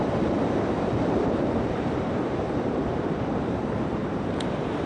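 Steady rush of wind buffeting the microphone from the airflow of a hang glider in flight.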